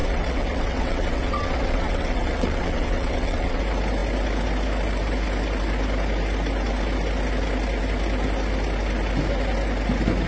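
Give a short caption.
A truck crane's engine idling steadily while its cables hold the overturned truck.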